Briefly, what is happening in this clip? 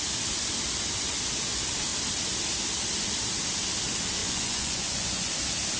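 Floodwater rushing over the steps of a weir, a steady loud rushing of falling water that shifts abruptly in tone a few times.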